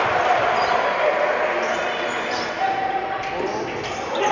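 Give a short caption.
Futsal game sound in a large sports hall: a ball being kicked and bouncing on the court, with voices of players and spectators shouting throughout, all echoing in the hall.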